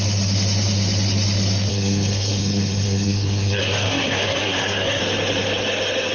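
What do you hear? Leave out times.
Electric motor of a Timken-type friction test machine running with a steady hum.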